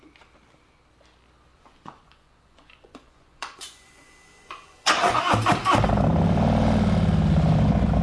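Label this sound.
motorcycle exhaust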